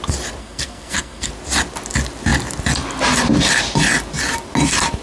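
Wooden spoon stirring flour into salad oil in a ceramic bowl, scraping against the bowl in quick repeated strokes as the mixture turns to a paste, the first step of a chiffon cake batter.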